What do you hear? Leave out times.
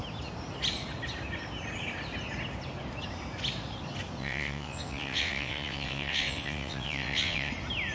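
Small birds singing: clusters of quick, downward-slurred notes.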